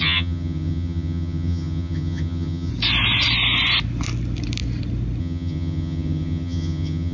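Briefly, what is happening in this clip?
Dispatch radio channel between transmissions.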